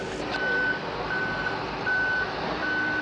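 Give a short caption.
Heavy road-construction machinery running, a road milling machine's diesel engine with a reversing alarm beeping steadily over it.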